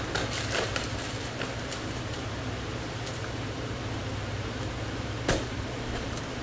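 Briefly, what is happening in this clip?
Hands turning and squeezing a small plastic-wrapped toy box, giving scattered crinkles and taps.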